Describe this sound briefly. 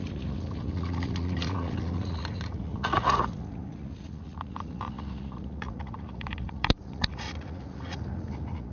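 Hands rustling and scraping through dry leaf litter and twigs while picking a mushroom.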